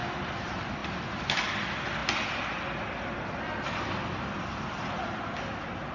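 Ice hockey play in an indoor rink: a steady hiss of skates and rink noise, with two sharp clacks of stick and puck about a second and a half and two seconds in, and a few fainter knocks later.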